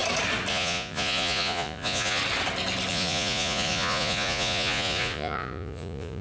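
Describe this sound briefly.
Electric gel blaster firing on full auto in long bursts, a fast mechanical rattle.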